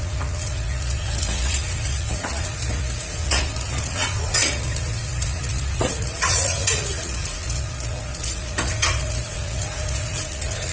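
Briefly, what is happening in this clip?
Ooni Koda 16 gas pizza oven's burner running with a steady low roar, with scattered light clicks and ticks over it.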